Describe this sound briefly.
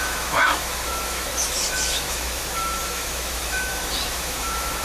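Light, chime-like ringing notes at a few different pitches, struck one at a time at irregular intervals.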